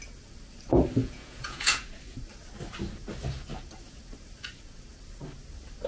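A ceramic mug set down on a kitchen table with a thump about half a second in, followed by light knocks and handling rustles and another thump near the end.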